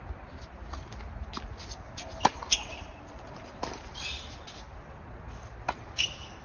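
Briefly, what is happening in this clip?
Tennis ball struck by rackets and bouncing on a hard court during a rally: a handful of sharp pops.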